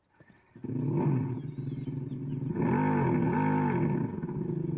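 Revolt electric motorcycle's onboard speaker playing an artificial motorcycle engine sound. It starts about half a second in, and its pitch rises and falls a few times like an engine being revved.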